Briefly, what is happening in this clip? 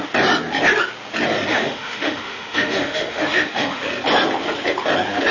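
Many pigs squealing and grunting together at feeding time, a dense, continuous din.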